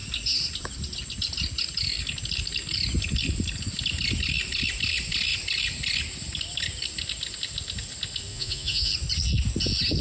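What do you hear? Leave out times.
Swiftlets chirping: a dense, continuous stream of rapid high twittering calls from a large flock.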